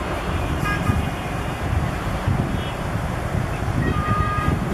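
Steady low outdoor rumble, with a few brief high tooting tones about a second in and again around four seconds in.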